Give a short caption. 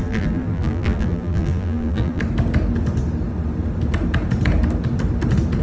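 Computer keyboard typing: a continuous run of key clicks at an uneven pace, over a steady low hum.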